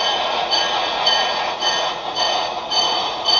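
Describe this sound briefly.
HO-scale model freight train rolling slowly along the track, a steady rumble of wheels and cars.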